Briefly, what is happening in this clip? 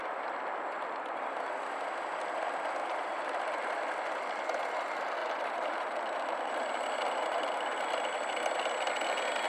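Electric motor and spinning propeller of a HobbyKing Pietenpol Air Camper radio-controlled model plane taxiing on asphalt: a steady whir with a thin high whine, growing louder as the plane comes closer.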